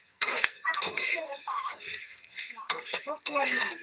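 A metal spoon stirs and scrapes kabok (wild almond) seeds as they dry-roast in a pan. The hard seeds clatter against the pan and each other in repeated strokes.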